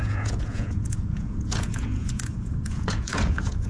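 Small plastic clicks and rattles of a wiring-harness connector and its push-in Christmas-tree clip being worked loose by hand, with one sharper click a little past three seconds in, over a steady low hum.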